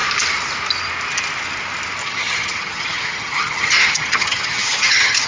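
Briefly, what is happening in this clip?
Sharp metal clicks and clinks from a valve's gear operator on a cooling-tower pipe as its handle is worked to shut the valve, over a steady hiss.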